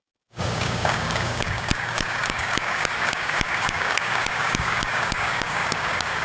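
Audience applauding. The applause starts suddenly about half a second in, with one clapper close to the microphone standing out as sharp claps about three times a second.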